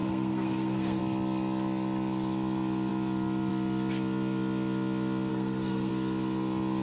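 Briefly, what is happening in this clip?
Electric water pump running with a steady, many-toned hum while it feeds the spray.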